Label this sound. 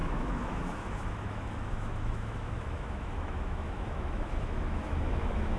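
traffic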